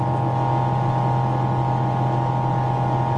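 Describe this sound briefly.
Steady drone of an airliner's jet engines and airflow heard inside the passenger cabin, with a strong low hum and a higher whining tone that hold unchanged.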